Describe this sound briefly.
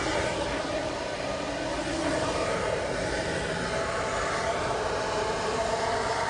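SuperFlow flow bench running, drawing air through a corrugated flexible hose: a loud, steady rush of air with a hum of several tones that shifts pitch a few times as the hose and filter setup changes. The louder this flow noise, the more restrictive the setup; quieter means better flow.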